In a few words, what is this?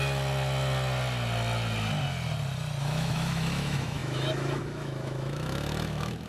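trike engine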